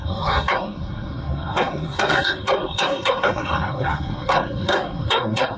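Metal spatula striking a large flat iron tawa in the katakat style of chopping and stirring: irregular quick runs of sharp metallic clanks, about fifteen in all, over a steady low background rumble.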